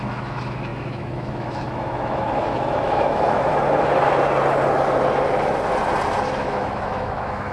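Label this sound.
engine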